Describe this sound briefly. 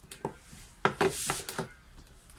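Thin plastic wall of a large PET water bottle crackling and popping as a pointed metal tool is pushed and twisted through it to punch holes, in an irregular run of sharp clicks.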